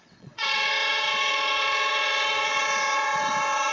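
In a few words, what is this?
train horn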